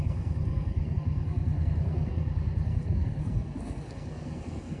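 A vehicle engine running steadily at low revs, a low rumble.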